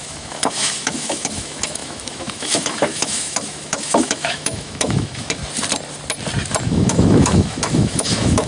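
Spade chopping into dry, grassy turf to dig a post hole: a run of irregular sharp clicks and crunches as the blade cuts through roots and soil, the sharpest about four seconds in.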